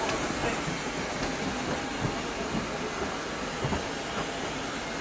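Steady rushing hiss of jet airliner noise, with a few faint knocks along the way.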